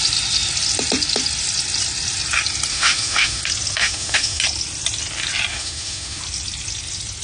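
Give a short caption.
Food sizzling in hot oil in a steel wok.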